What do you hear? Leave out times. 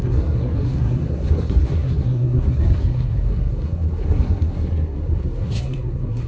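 Cabin noise of a New Flyer DE40LF diesel-electric hybrid bus under way: a steady low drivetrain and road rumble.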